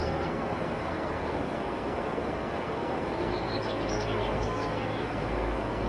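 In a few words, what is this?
birds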